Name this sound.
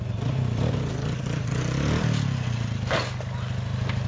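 motorcycle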